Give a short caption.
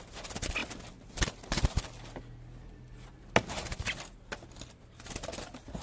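Domestic pigeons cooing in a loft, with scattered sharp clicks and knocks throughout.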